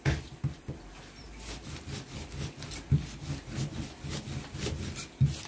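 Samosa dough being rolled out with a rolling pin on a table: an uneven run of low rolling strokes, with three sharp knocks, one shortly after the start, one about three seconds in and the loudest near the end.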